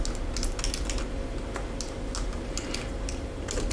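Computer keyboard typing: a faint, irregular run of keystrokes.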